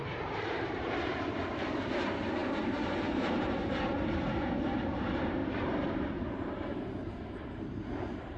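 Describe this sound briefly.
Embraer KC-390's two turbofan jet engines as the transport flies past and overhead.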